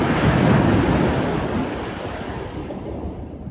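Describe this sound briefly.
Small sea waves breaking on a sandy beach.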